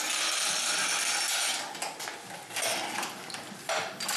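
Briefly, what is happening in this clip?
Motorcycle fork leg being taken apart by hand.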